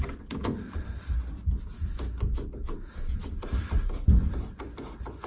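Screw being turned by hand with a screwdriver to fasten a plastic condensate trap to a furnace: a run of irregular small clicks and scrapes over low rumbling bumps.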